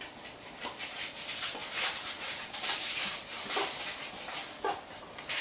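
Black Labrador puppy chewing and mouthing a plush toy: a quick run of rustling and clicking from teeth on fabric, with a few short high squeaks, and a louder burst of rustling near the end.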